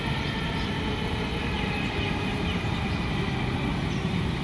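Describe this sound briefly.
Sydney Trains S set double-deck electric train pulling into the platform: a steady rumble with a faint high whine that fades away.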